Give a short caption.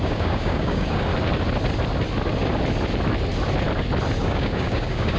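Steady wind rush buffeting the microphone of a camera riding along at road speed on a motorcycle, over a low, even drone of engine and road noise.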